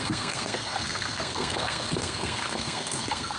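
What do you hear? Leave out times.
Shallow rocky stream trickling over stones.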